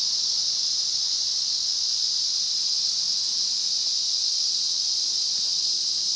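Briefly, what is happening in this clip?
Steady high-pitched drone of insects trilling without a break. Faint soft rustles and light clicks now and then, from a hammock strap being wrapped and handled round a tree trunk.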